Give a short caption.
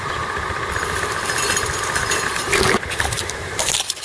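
Light metallic clinks and handling rattles of a folding sheet-metal pocket stove being unfolded and set up.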